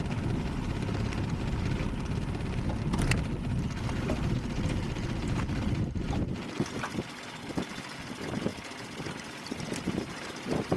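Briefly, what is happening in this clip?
Wind buffeting the microphone in an open boat.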